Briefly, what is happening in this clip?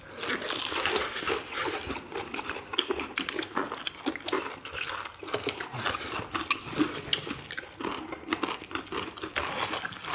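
People biting and chewing crispy fried chicken drumsticks: a steady run of small crunches, clicks and wet mouth noises.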